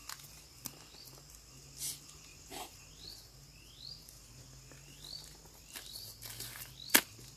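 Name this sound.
child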